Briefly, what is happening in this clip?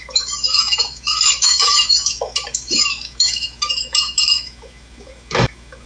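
Beaten eggs sizzling in melted butter in a frying pan as they are poured in for an omelet.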